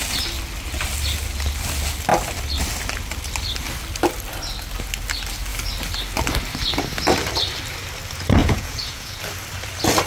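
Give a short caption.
Scattered sharp knocks and clicks over a quiet background.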